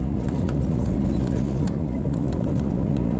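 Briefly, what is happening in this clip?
Airbus A321 cabin noise during the landing roll on a wet runway: a loud, steady low rumble of the engines and wheels.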